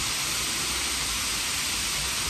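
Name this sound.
car wash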